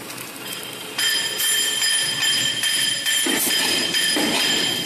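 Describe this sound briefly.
Toilet-paper converting and packing machinery running: a steady high whine over constant clicking and clatter.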